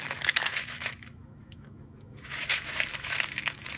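Small glass mosaic pieces clinking and rattling as a hand rummages through a bowl of them. There are two runs of rapid clinks, one in the first second and another from about two and a half seconds on, with a steady low hum underneath.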